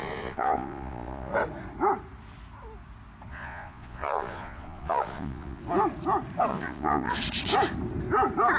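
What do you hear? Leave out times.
Several dogs barking in fast runs.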